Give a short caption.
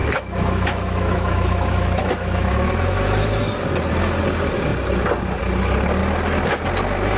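Tata backhoe loader's diesel engine running loud and close, its speed rising and falling as the machine works earth with its front bucket. There are a few sharp knocks along the way.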